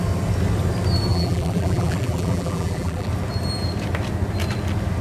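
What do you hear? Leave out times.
Steady low hum of shop background noise.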